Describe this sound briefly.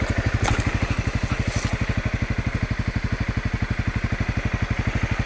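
Honda CRF250L's single-cylinder four-stroke engine running as the dual-sport bike is ridden along a dirt trail.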